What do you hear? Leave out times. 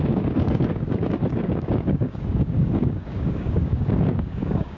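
Wind buffeting the camera microphone: a loud, low, gusting rumble that cuts in suddenly.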